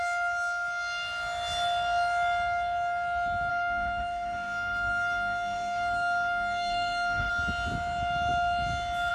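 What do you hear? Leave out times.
Federal Signal 2001-SRN rotating electromechanical tornado siren sounding a steady full alert tone at constant pitch. The tone swells and eases gently as the horn rotates.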